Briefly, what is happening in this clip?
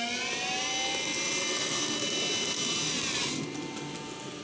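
Small electric motors of DCC-controlled N-scale model trains whining as they run, the whine rising in pitch as a train speeds up and falling as it slows, with wheels rumbling on the track.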